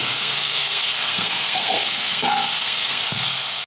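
Chopped vegetables sizzling in a hot pan with a steady hiss, and a wooden spatula stirring them with a few soft scrapes.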